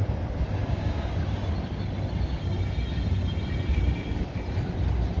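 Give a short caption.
NJ Transit commuter train coaches rolling past close by, their wheels running steadily on the rails with irregular clacks.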